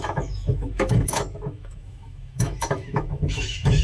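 Scattered small metal clicks and clinks of a wrench, nut and pedal linkage being handled while a suspended accelerator pedal's actuating shaft is fitted, with a quieter pause a little after the middle.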